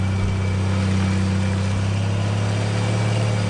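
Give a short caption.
A Jeep's engine runs steadily at low speed under load as it tows a stuck SUV through mud on a strap.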